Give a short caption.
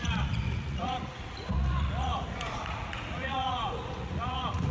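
Basketball bouncing on a wooden gym floor during play.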